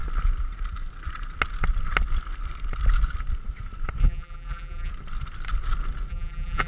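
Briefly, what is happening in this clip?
Downhill mountain bike rolling fast over a rough dirt trail: wind buffeting the microphone as a low rumble, a steady high buzz, and frequent sharp rattles and knocks as the bike hits bumps and stones.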